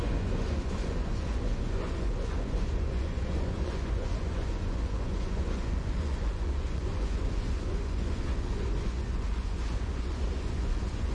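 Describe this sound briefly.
Steady loud low rumble of a moving freight train heard from aboard, wheels and car body running on the rails without a break.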